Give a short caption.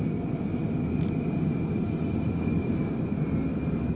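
Tracked military all-terrain vehicles (bandvagnar) driving past: a loud, steady low engine drone with a thin, steady high whine above it.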